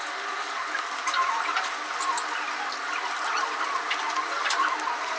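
Light ticks of a plastic stylus tapping on a pen-display drawing tablet, a few scattered taps over steady room hiss.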